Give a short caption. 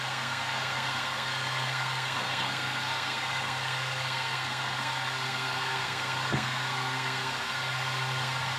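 Cisco UCS 6296UP fabric interconnect running just after startup, its cooling fans giving a loud, steady rushing noise with several constant whining tones over a low hum.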